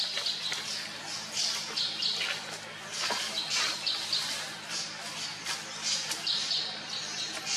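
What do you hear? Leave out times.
Baby long-tailed macaque crying.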